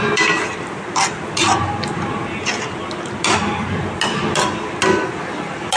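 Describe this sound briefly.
A spoon stirring dal in a metal kadhai and knocking against the pan, making about ten irregular clinks with a short ring.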